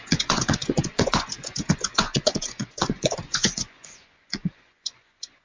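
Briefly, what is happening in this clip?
Typing on a computer keyboard.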